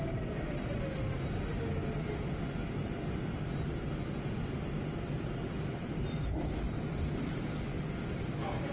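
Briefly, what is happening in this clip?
Subway car's GEC Alstom GTO VVVF inverter drive whining in several falling tones under the rumble of the car on the track, as the train brakes and slows into a station.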